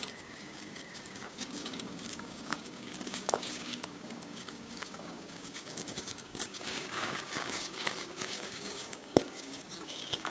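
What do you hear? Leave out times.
Soft, lightly crusted reformed gym chalk dyed green being crushed by hand: irregular crumbly crackling and crunching as pieces break between the fingers and crumbs sift down through the hands, with a few sharp clicks.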